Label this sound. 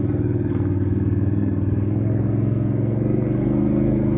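ATV engine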